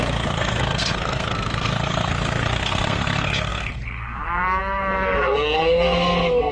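A tractor engine running steadily, then a cow mooing twice in long calls from about four and a half seconds in.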